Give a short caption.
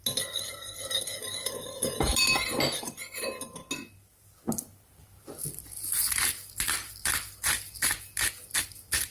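Metal spoon stirring a sauce in a ceramic bowl, clinking against the sides.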